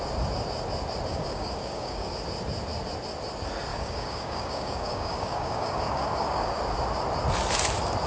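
Crickets chirping steadily in a quiet outdoor background, with two short rustling scuffs near the end.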